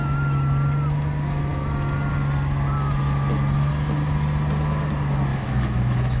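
Tank engine running with a steady low drone as the tank climbs onto and crushes a car, with thin wavering squeals above it. The drone drops in pitch a little near the end.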